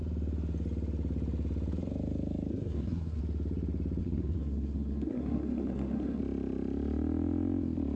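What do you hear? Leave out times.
Suzuki DR-Z400SM's single-cylinder four-stroke engine and exhaust, heard onboard, running at low speed in traffic. The revs rise and fall several times with the throttle.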